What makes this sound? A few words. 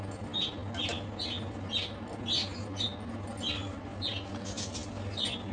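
pencil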